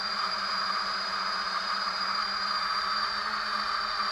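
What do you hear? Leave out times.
Brushless motors and propellers of a lightweight homemade foam quadcopter whining steadily in flight, heard through its onboard camera.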